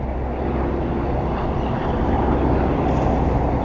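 Steady low outdoor background rumble, fading in over about the first second.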